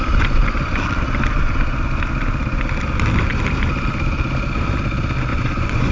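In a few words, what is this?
motorcycle engine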